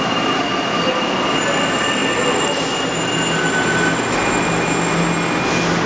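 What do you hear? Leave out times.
Santiago Metro NS93 rubber-tyred subway train arriving at a platform and braking to a stop, its cars rumbling past.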